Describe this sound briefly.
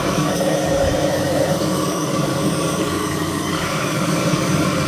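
Handheld gas torch on a canister burning with a steady rushing jet of flame, held to wax fire lighters among lump charcoal to light them.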